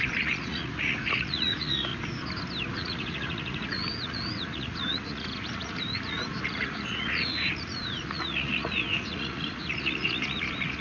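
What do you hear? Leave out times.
Songbirds chirping and trilling, many short rising and falling calls overlapping, faint.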